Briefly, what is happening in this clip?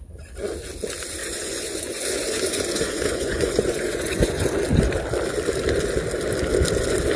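Electric skateboard's Cloud Wheels rolling over dry leaf litter and a dirt trail.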